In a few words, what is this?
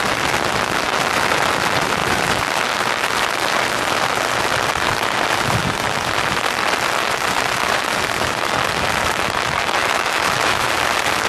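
rain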